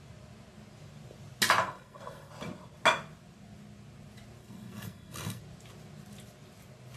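Kitchen utensils knocking and scraping during fish preparation: two sharp knocks in the first few seconds, then a few lighter taps and scrapes, over a steady low hum.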